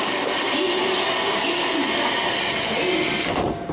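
Pneumatic door of a KiHa 47 diesel railcar closing: a long hiss of air that ends about three and a half seconds in with a thud as the door shuts.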